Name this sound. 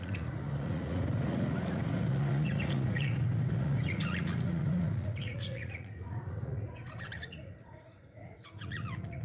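budgerigar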